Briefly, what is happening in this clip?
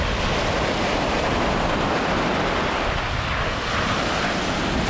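Sea waves washing onto the beach, with wind buffeting the microphone.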